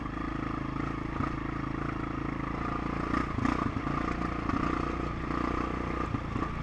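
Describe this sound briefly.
ATV engine running as it is ridden, holding a steady pitch for long stretches.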